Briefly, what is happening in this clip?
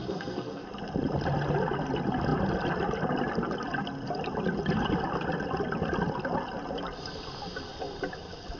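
Scuba diver breathing through a regulator underwater: steady bubbling and rushing of exhaust bubbles.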